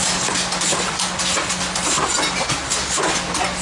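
Cleaver chopping and shaving the husk of a young green coconut on a wooden chopping block: a run of sharp knocks, about two a second and unevenly spaced.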